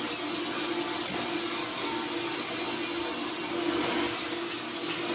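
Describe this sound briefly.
Pillar drill press running steadily, its bit drilling into a flat workpiece held on the table.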